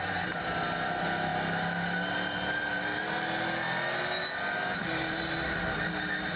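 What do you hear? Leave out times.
Chevrolet Camaro race car's ZZ4 small-block V8 heard from inside the cockpit under racing load. It revs up and drops back at each gear change, over and over.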